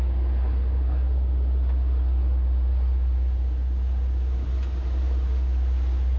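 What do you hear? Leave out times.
Sportfishing boat's inboard engines running steadily under way at trolling speed, a constant low rumble with the rush of wind and the churning wake over it.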